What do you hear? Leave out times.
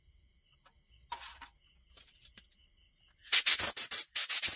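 Compressed air from a blow gun hissing through a chainsaw carburetor to clear its passages, in two blasts: a short one.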